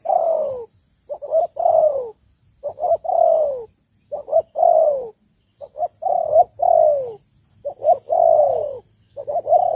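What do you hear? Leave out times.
Spotted dove cooing over and over.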